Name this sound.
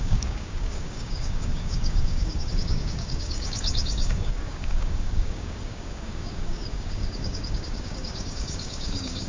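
wind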